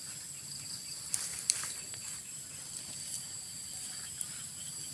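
Insects chirring steadily on two high, thin pitches, with a couple of faint sharp clicks about one and a half seconds in.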